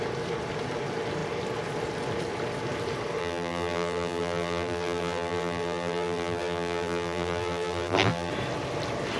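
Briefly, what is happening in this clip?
Chicken pieces frying in a pan on a gas hob, a steady sizzle.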